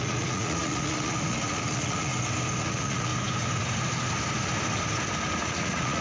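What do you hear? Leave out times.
New Holland 8060 combine harvester running steadily while it cuts and threshes rice: a constant engine and machinery hum with several steady tones in it.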